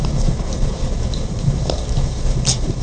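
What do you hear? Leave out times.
Room hum in a conference hall with a few light knocks and a brief rustle, handling noise as the floor passes to the next questioner.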